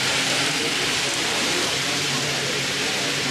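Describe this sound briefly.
Steady background noise of a crowded model railroad room: an even hiss with faint murmured voices and a low steady hum underneath.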